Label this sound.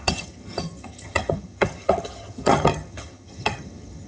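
dishes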